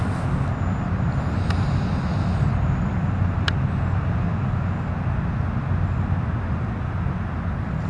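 Outdoor background noise: a steady low rumble, with one sharp click about four seconds in.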